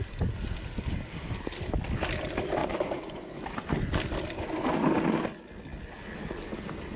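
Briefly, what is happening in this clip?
Wind rushing over the camera microphone, mixed with the tyres on dirt and the chain and suspension rattling of a Transition TR11 downhill mountain bike on a fast descent of a forest singletrack.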